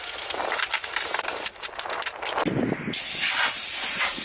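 Quick crackling and clicking as old interior trim is pulled out of a car body. About halfway in it gives way to the steady hissing rattle of a pneumatic air chisel chipping old insulation, which stops just before the end.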